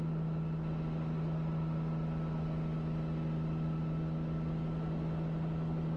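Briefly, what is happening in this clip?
Bell 47 helicopter's piston engine and rotor running steadily with a strong, even hum.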